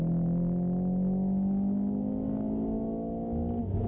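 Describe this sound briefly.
Mountune MR200-tuned Ford Fiesta ST's four-cylinder engine, heard from inside the car, revving hard under acceleration during a hill climb run. Its pitch climbs through each gear and drops back at the gear changes and lifts, several times over.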